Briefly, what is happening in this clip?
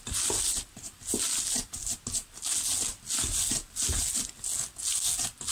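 Hands kneading and punching down risen brioche dough in a glass bowl, knocking the air out after its rise.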